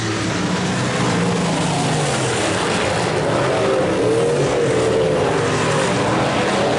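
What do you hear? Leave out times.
Dirt-track stock car V8 engines racing close together, the engine note rising and falling as the cars lap the oval, dropping as they back off into the turns.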